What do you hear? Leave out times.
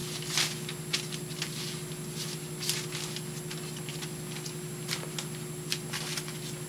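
Puppies scrambling and tussling on paper pads and towels: scattered light scratches, taps and rustles from their paws and claws, over a steady low hum.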